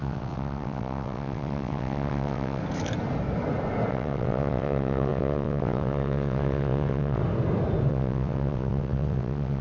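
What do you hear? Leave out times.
Jet airliner flying high overhead.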